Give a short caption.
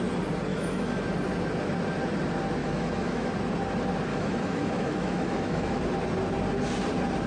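Tangara double-deck electric train in an underground station: its equipment hums steadily while it stands at the platform.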